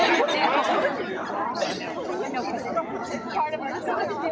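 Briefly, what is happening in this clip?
Crowd of high-school band members chattering, with many voices overlapping.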